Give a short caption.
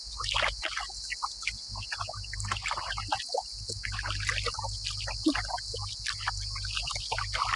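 Small waves lapping and splashing irregularly against a plastic kayak hull, with quick sloshes and drips.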